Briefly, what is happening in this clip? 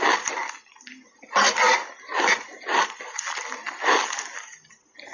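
Refrozen ice coated in matcha powder being bitten and chewed right at the mouth, close to a clip-on microphone: loud crunches in groups with short pauses between them.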